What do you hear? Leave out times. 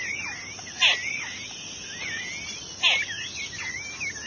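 Birds calling.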